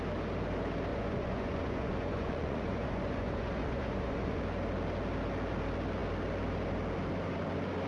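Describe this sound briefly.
Engines of heavy road-paving machinery laying tarmac, running steadily with a loud, constant drone.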